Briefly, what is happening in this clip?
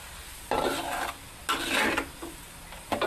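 Metal spatula scraping and stirring a ground chili-turmeric spice paste as it sizzles in oil in a metal wok.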